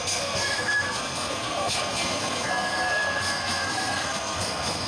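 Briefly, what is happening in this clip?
A pair of coupled Manchester Metrolink M5000 trams running past close by on street track. High-pitched steady squealing tones come and go over the running noise, with a few sharp clicks.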